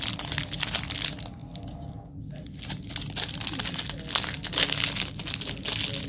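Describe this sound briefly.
Plastic trading-card pack wrapper being torn open and crinkled by hand.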